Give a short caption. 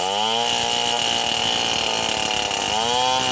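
Stihl MS 070 two-stroke chainsaw cutting through a kapok log. The engine comes in suddenly at full throttle, and its pitch sags and recovers again and again as the chain loads up in the wood and frees.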